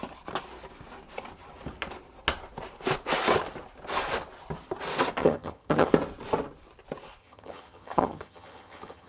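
A cardboard retail box being opened and its contents handled: irregular rustling, sliding and scraping of cardboard and packing, with a few sharper taps.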